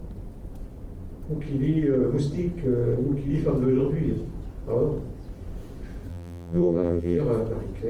Centre, Ottignies-Louvain-la-Neuve, Belgique - A course of medias
In the very big Jacques Moelaert auditoire, a course about medias.